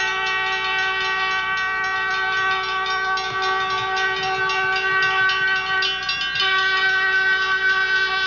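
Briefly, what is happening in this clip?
Freight cars rolling past.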